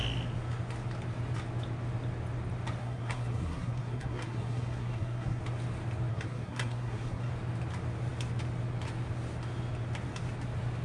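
Steady low mechanical hum, like a motor running, with faint small clicks and taps now and then.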